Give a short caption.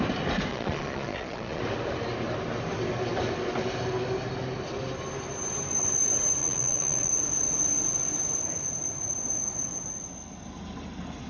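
Hiroden streetcar running over the track.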